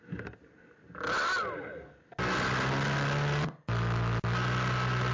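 The airship's propeller motors running, heard from the onboard camera: a loud, steady rushing sound with a low hum through it. It cuts out briefly about three and a half seconds in, comes back, and runs quieter near the end.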